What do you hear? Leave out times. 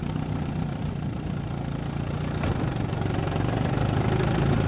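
1957 Johnson 18 hp Sea-Horse two-stroke twin-cylinder outboard motor running.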